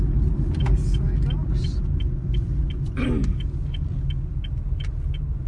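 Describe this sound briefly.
Steady low road rumble inside a moving car's cabin.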